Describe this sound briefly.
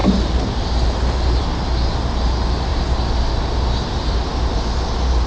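Steady low rumble and buffeting of wind on the microphone.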